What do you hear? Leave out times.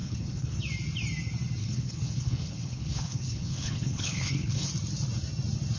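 Outdoor ambience.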